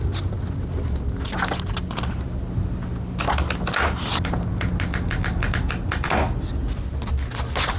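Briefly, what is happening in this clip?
Hands unwrapping and handling a merchandise package: packaging crinkling and tearing, with scattered taps and clicks.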